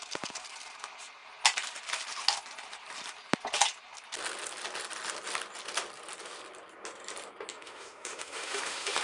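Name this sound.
plastic packaging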